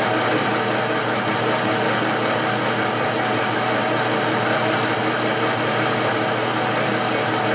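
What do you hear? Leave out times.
Metal lathe running at low speed, its chuck turning a 1957 Chevy steering-box sector shaft held in a steady rest. A steady machine hum over a hiss, with no change in speed.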